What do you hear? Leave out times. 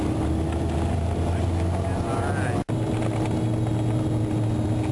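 Snowcat engine running steadily under way, heard from inside the cab as a loud, even drone.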